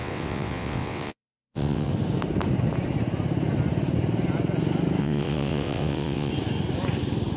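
Floodwater rushing through a breach in a concrete-lined irrigation canal: a loud, steady rushing noise with wind buffeting the microphone, broken by a moment of silence at a cut.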